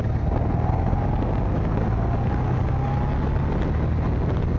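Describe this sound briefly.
Motorcycle engine running under way, with wind rushing over the microphone.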